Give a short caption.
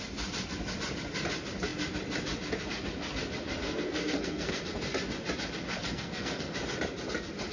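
Steam train hauled by a preserved LNER Pacific locomotive running past, its coach wheels clattering rapidly over the rail joints.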